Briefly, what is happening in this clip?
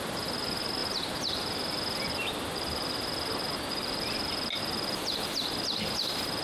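Hammer blows on wood while building a fence.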